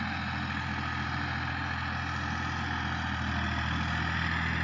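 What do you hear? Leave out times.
Massey Ferguson 9500 Smart tractor's diesel engine running steadily under load, pulling a laser land leveler across soil.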